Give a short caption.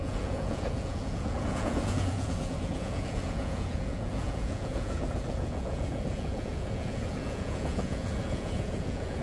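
Norfolk Southern freight train's cars rolling past: a steady rumble of steel wheels on rail.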